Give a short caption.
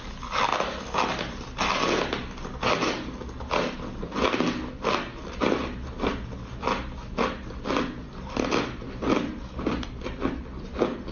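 Close-up chewing of soft, powdery shaved ice, with many crisp crunches.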